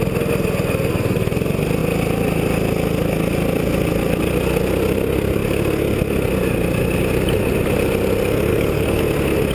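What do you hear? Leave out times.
Go-kart engine running at a fairly steady pitch as the kart is driven on snow, heard close up from a camera mounted on the kart.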